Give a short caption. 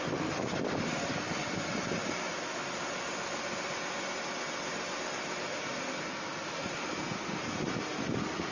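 Backhoe loader's diesel engine idling steadily.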